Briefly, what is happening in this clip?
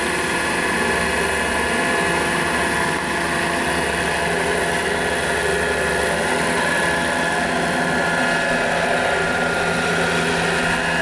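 Large radio-controlled scale Bell 407 model helicopter flying: a steady high whine from its motor and drivetrain over the beat of the rotor blades.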